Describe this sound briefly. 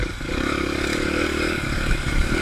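Dirt bike engine running under the rider, its pitch rising and falling as it is revved along a rough trail.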